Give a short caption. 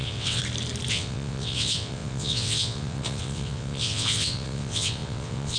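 Giant water-bead Orbeez being squeezed and crushed by hand.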